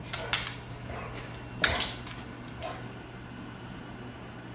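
Two dogs play-wrestling on a hardwood floor: a few sharp clicks and knocks from paws and bodies, the loudest, a thump, about two seconds in.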